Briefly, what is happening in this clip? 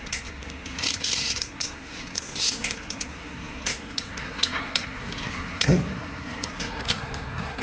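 Small magnetic balls clicking lightly against one another as fingers press and peel a sheet of them: many small irregular clicks, a few louder.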